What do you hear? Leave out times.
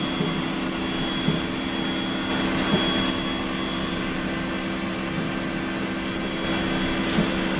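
Steady whir of a cone calorimeter's exhaust fan and methane burner during a 5 kW methane calibration burn, with a steady hum and a few faint clicks.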